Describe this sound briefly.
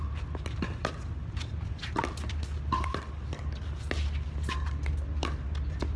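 Pickleball rally.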